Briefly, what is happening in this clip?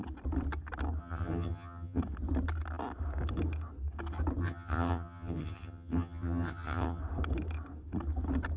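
Single scull being rowed: water rushing along the hull and the oar blades, with frequent sharp knocks from the oarlocks and rigging, over a steady low rumble on the camera microphone.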